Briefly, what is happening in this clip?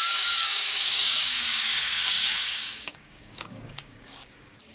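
Die grinder with a small abrasive bit grinding rust off cast iron inside the holes of a swage block: a steady high-pitched whine over a loud hiss, dipping slightly now and then as the bit bites.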